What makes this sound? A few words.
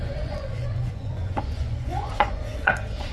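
rolling pin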